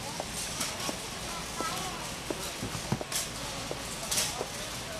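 Busy warehouse-store ambience: a murmur of shoppers' voices in the background with scattered clicks and knocks, the loudest about three seconds in, and a few brief hissy rustles.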